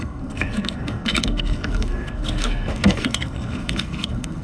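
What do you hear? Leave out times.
Small metallic clicks and scrapes of a steel hook pick working the brush springs back into the brush holders of a Minn Kota trolling motor's lower unit.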